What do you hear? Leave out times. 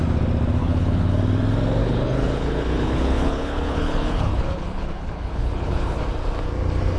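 Motorcycle engine accelerating.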